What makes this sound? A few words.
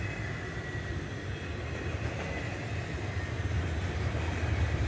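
freight train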